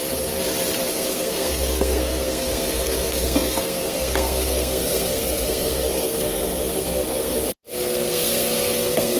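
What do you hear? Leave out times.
Boiled chickpeas sizzling in hot oil in a nonstick frying pan, stirred with a spatula that clicks and scrapes now and then.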